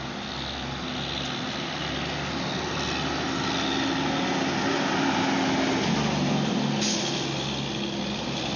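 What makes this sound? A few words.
truck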